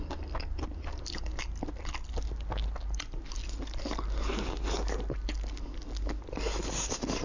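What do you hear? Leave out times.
Crisp crunching and chewing of battered fried food in sauce, with many irregular crunches as bites are taken and chewed.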